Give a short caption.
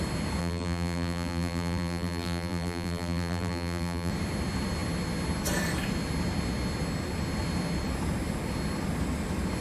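Steady low rumble of a Boeing 787's engines and airflow heard inside the cabin during the descent.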